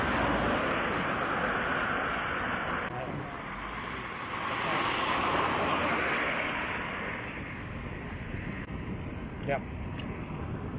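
Road traffic: vehicles passing on a road, their tyre and engine noise swelling and fading twice.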